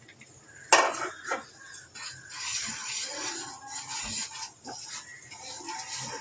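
Wooden spatula stirring and scraping wheat flour through hot ghee in a non-stick kadai, roasting the flour for halwa. A sharp knock about a second in, then irregular scraping with a few lighter knocks.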